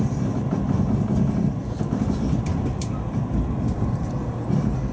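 Steady low rumble of a locomotive-hauled passenger coach running along the track, heard from inside the coach, with a few light clicks.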